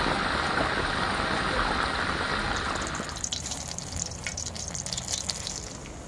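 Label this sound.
deep frying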